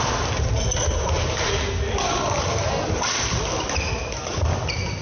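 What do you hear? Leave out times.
Badminton play in a large sports hall: repeated short, sharp racket hits on shuttlecocks and thudding footfalls on the court floor, with voices in the background.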